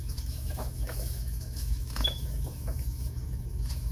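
Pages of a paperback coloring book being turned and smoothed flat by hand: faint paper rustles and soft taps, over a steady low hum.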